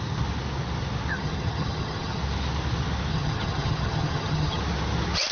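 Outdoor ambience dominated by a steady low engine-like hum, with a faint short chirp about a second in. Near the end a brief loud rush of noise, the loudest thing here, then the sound cuts off suddenly into silence.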